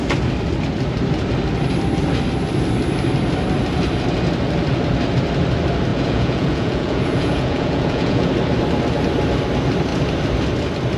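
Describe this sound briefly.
Cab of a moving ST44 'Gagarin' diesel locomotive: the steady drone of its two-stroke V12 diesel engine mixed with wheel and rail noise.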